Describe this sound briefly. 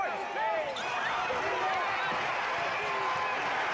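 Basketball game sound in an arena: crowd noise with sneakers squeaking in short chirps on the hardwood court and a ball bouncing.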